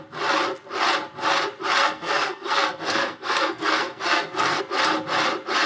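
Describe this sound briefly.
GV3 V guide carriage pushed quickly back and forth by hand along a sand-covered metal track, its V-groove bearing wheels grinding through the grit.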